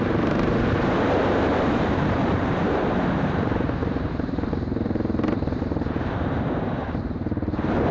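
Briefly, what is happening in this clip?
Motorcycle engine running at road speed, with wind rushing over the microphone.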